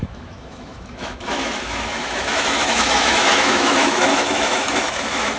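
A brief low thump, then a small motor starts about a second in, runs loud and steady for about four seconds, grows louder about a second after starting, and cuts off suddenly near the end.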